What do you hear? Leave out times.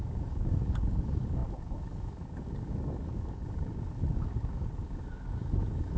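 Wind buffeting the microphone, a steady low rumble.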